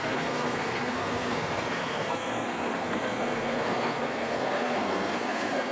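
Double-stack intermodal freight train rolling past close at speed: a steady, loud rush of steel wheels on the rails and wind off the passing container cars.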